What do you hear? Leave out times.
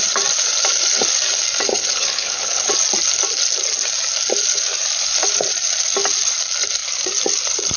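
Sliced onion, garlic, ginger and green chillies sizzling in hot ghee in an aluminium saucepan, stirred with a wooden spoon.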